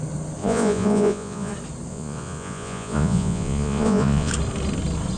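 Insects buzzing close by, a low buzz that comes and goes, with louder bursts about a second in and again around four seconds in.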